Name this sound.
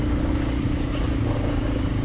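motorcycle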